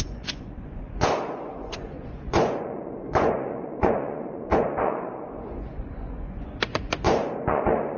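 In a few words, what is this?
gunshot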